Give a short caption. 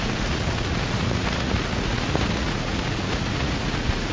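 Steady hiss with scattered faint clicks: the empty soundtrack of a silent archive newsreel, with no recorded sound on it.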